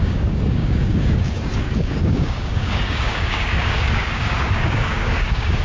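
Wind buffeting the microphone on a wooden gaff-rigged sailboat under sail, with the hiss of water rushing along the hull joining in from about two seconds in.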